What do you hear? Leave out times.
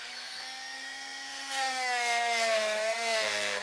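Rockwell Sonicrafter oscillating multi-tool switched on and running steadily.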